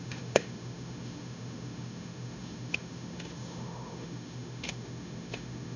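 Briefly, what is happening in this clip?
About eight irregular sharp clicks and ticks.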